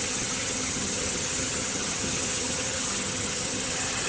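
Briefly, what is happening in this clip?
Tormach 1100M CNC mill machining an aluminium block with a small end mill, under a steady loud hiss of air from the nozzles aimed at the cutter.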